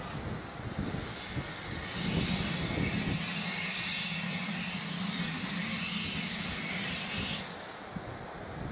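Steam hissing steadily from an 1894 Hunslet 0-4-0 saddle tank steam locomotive, starting about one and a half seconds in and cutting off suddenly near the end.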